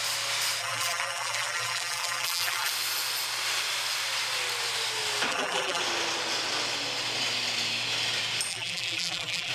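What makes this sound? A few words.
angle grinder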